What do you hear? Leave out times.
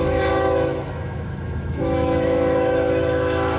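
Freight diesel locomotive's air horn sounding for a grade crossing. A blast ends just as the sound begins.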